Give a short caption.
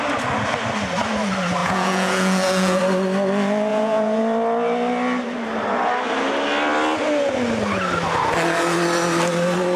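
Dallara F393 Formula 3 single-seater racing uphill, its engine revving hard. The pitch climbs through each gear and drops between the climbs, over and over through the run.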